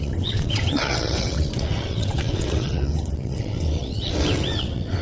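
Birds calling in short arched chirps, a few in quick succession near the start and again near the end, over a low steady rumble. A brief rush of noise comes about half a second in.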